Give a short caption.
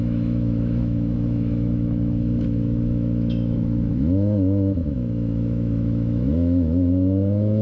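Kawasaki Ninja sportbike's inline-four engine under way, its revs climbing and falling with the throttle. Several sharp drops and quick climbs in pitch.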